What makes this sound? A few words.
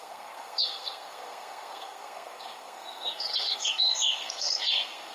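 bird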